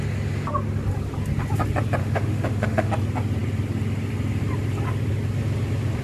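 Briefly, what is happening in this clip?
Aseel chickens clucking now and then over a steady low hum.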